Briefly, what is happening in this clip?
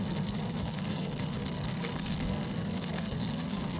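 Steady wind and tyre noise from a bicycle ride on wet roads in rain, heard as an unbroken rushing hiss on the action camera's microphone.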